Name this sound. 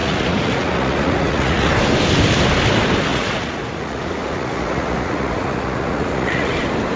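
surf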